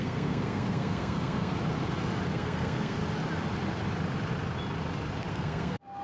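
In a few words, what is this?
level crossing alarm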